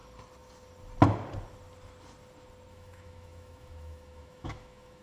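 A steel ruler set down sharply once on the gasket sheet and bench, a loud clack about half a second in, followed by two lighter taps near the end. A faint steady hum runs underneath.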